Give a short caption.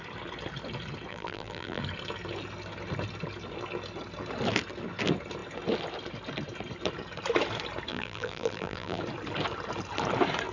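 Water running and splashing in a plastic tub of muddy water: a steady watery noise.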